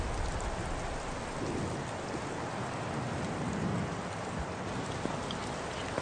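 Steady wind-like hiss of a snowy forest ambience, with a low rumble dying away in the first moment and another low swell about three and a half seconds in.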